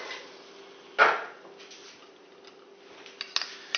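Kitchen utensil clatter: one sharp clank about a second in, then a few light clinks of a metal spoon against a small mixing bowl of cornstarch and water near the end.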